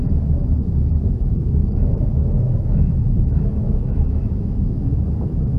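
Passenger train rolling slowly into the station, a steady low rumble.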